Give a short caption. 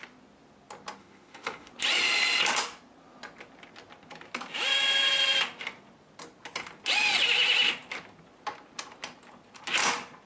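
Clicks and clatter of small metal parts.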